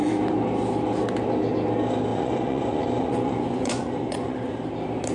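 Fluffy slime mixed with small pom-pom balls being poked and squeezed by hand, giving a handful of sharp, really clicky pops over a steady background hum.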